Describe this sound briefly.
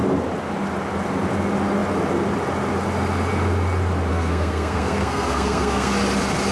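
Boeing 757 twin jet engines at takeoff power as the airliner climbs out, a loud continuous rumble with a steady low drone and a thin high whine over it.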